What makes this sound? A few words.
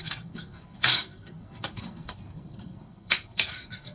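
cutlery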